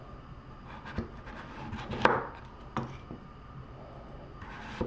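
A kitchen knife cutting through a peeled celeriac root and striking a wooden end-grain cutting board: about four separate cuts, the second the loudest with a short crunch.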